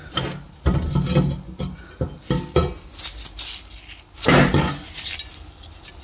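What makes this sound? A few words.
metal parts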